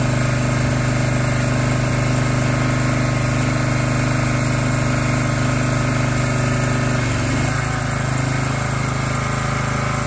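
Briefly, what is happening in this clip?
Engine of a Sungdo tracked orchard aerial work platform running steadily while it drives the hydraulic boom.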